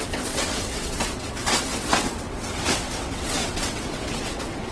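Irregular short rustles and crinkles from sarees and cellophane-wrapped packets being handled.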